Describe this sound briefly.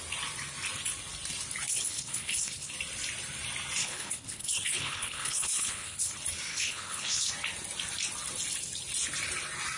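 Water from a garden hose running and splashing over a soapy puppy's coat and onto a tiled floor, with irregular louder splashes as hands rub it down.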